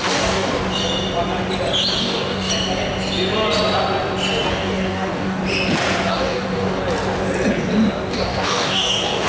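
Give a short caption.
Busy indoor badminton hall with a reverberant sound: sharp racket strikes on shuttlecocks at irregular intervals, short high squeaks of shoes on the court floor, and background chatter over a steady low hum.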